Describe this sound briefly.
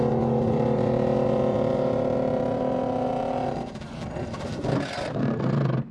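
Excavator-mounted hydraulic vibratory pile driver running with a loud, steady, even hum as it drives a steel pipe pile, over the excavator's diesel engine.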